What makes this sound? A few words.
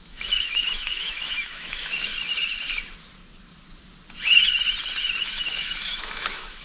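fishing reel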